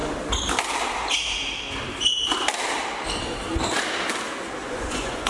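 Squash rally: the ball struck by rackets and hitting the court walls in sharp knocks, with short high squeaks of the players' shoes on the wooden floor, in a large echoing hall.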